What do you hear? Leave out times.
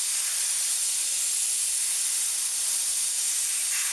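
Oxy-fuel cutting torch on a CNC cutting machine, its gas jet hissing steadily and loudly.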